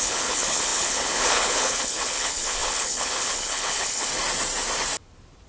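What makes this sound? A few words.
spray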